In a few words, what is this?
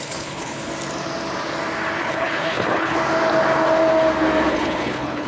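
car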